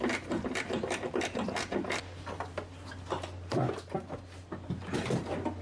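Irregular clicks, knocks and rubbing of hard plastic as the BMW E36 M3's plastic airbox is worked loose by hand and lifted, with a steady low hum underneath.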